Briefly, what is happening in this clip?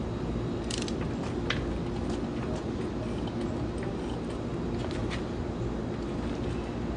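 Floor jack and wheel wrench at work as a car wheel is taken off.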